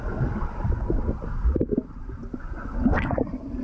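Pool water sloshing and lapping against a camera held at the waterline, heard as a muffled, churning rumble with many small knocks and one louder burst about three seconds in.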